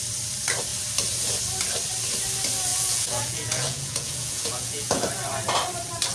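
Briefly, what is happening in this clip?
Garlic, onion and sliced vegetables sizzling in hot oil in a wok while a metal spatula stirs and scrapes against the pan.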